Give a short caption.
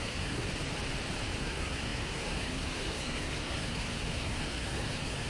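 Steady hiss of a microphone's noise floor.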